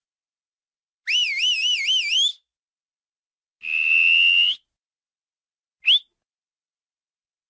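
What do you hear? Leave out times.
A person whistling through the fingers.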